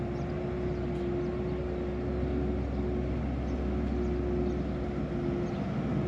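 Hidromek HMK 102S backhoe loader's diesel engine running steadily under load as it drives forward, levelling sand with its front bucket, with a constant hum held over the engine note.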